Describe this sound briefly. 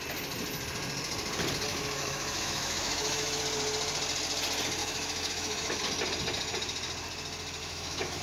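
Iveco ACCO garbage truck's diesel engine running.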